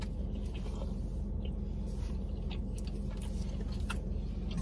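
Steady low hum in a car's cabin, with a few faint, short clicks scattered through it.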